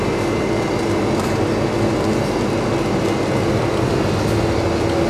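Steady mechanical hum with a constant low tone running underneath.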